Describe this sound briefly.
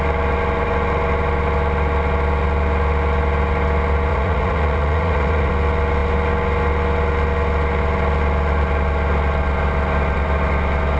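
Ultralight trike's engine and propeller running steadily in cruise flight, a constant drone with a steady tone that drifts very slightly lower over time, heard from a camera on the wing frame along with the rush of the airflow.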